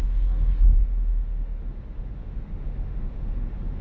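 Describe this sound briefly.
A car driving.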